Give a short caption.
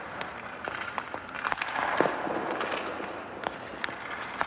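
Ice hockey shooting drill: a run of sharp knocks as a stick strikes pucks and pucks hit the goalie.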